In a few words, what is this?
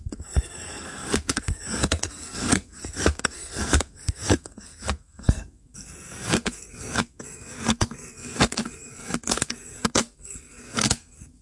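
kinetic sand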